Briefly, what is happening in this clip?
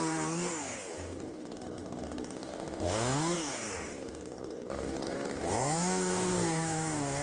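ECHO CS-2511TES top-handle chainsaw's small two-stroke engine revving.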